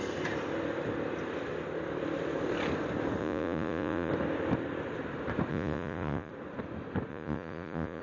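Motorcycle engine running steadily under way, with road and wind noise on the rider's microphone. From about halfway, irregular gusts of wind buffet the microphone.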